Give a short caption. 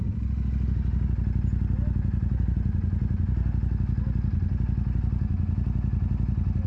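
Royal Enfield Super Meteor 650's 648 cc parallel-twin idling steadily through a Rhino Racing aftermarket exhaust, a steady low exhaust note with an even pulse.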